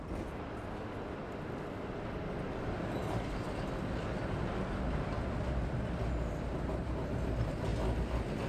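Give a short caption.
Tatra trams running past on street track: a steady rumble of steel wheels on the rails.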